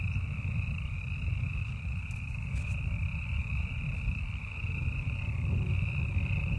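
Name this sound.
SUV engine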